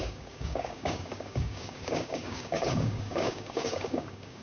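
Scattered rustling and light knocks from someone handling things at a kitchen counter, with no steady sound under them.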